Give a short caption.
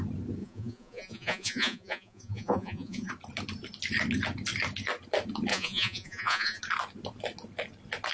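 Close-up chewing of a raw green salad of lettuce, cucumber and peppers: a steady run of crisp, wet crunches.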